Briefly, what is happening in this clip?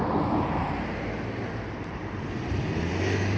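Road traffic: a steady low engine hum.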